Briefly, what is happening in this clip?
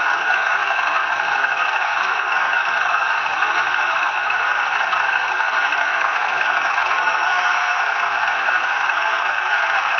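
ESU LokSound decoder in a Hornby Class 31 model locomotive playing a Class 31 diesel engine sound through its small onboard speaker, running steadily. The sound is thin, with little deep bass.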